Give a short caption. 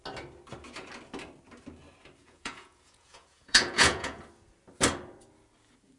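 Washer's sheet-metal rear panel being handled and fitted against the cabinet.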